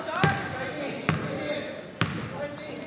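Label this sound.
basketball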